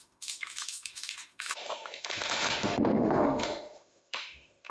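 Candy wrapper crinkling as an Airheads taffy bar is peeled open and handled, with a louder rustle and a knock about three seconds in.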